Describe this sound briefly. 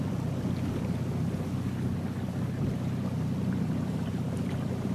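Motorboat engine running steadily at cruising speed, a constant low drone with even pitch, over the rush of water along the moving hull.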